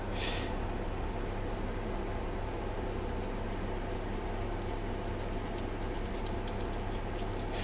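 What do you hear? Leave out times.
Steady low hum, with faint clicks and rubs as a hand-held brake pipe flaring tool is unscrewed and the flared pipe worked loose from it.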